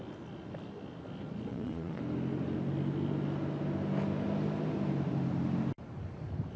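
A steady, low engine-like hum at an even pitch, building up about one and a half seconds in and cutting off abruptly about five and a half seconds in, over outdoor background noise.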